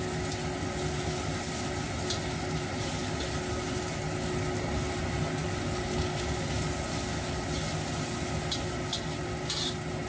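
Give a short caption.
Food sizzling as it is stir-fried in a stainless steel wok, a metal spatula turning and scraping it, with frequent short clicks of the spatula against the pan.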